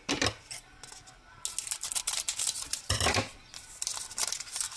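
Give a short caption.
Shiny foil wrapper of a trading-card pack crinkling as it is handled and torn open, in groups of short crackling bursts.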